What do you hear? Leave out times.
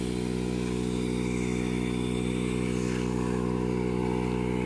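A machine motor running steadily, a constant hum that does not change in pitch.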